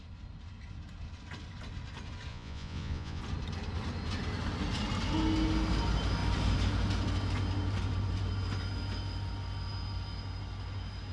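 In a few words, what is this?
train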